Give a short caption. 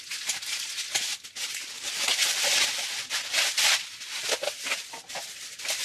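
Plastic packaging being cut open with scissors and pulled off, crinkling and rustling in irregular bursts.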